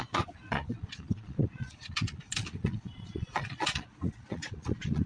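Keys jangling on their ring while a key is worked in a small lock set into a wooden shutter, with many quick, irregular metallic clicks over the knock and rub of the panel being handled.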